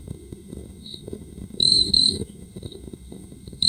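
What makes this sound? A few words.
insect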